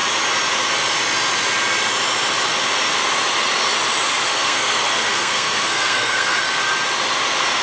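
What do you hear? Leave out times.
Table saw running steadily, its blade cutting an oak tenon as the workpiece is fed past in a tenoning jig.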